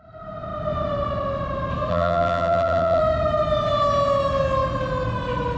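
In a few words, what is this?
siren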